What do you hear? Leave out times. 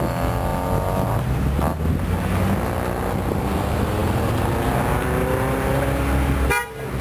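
Modified classic Japanese cars with loud aftermarket mufflers running past at low speed, engines blipped and revved so the pitch rises and falls, across several separate clips.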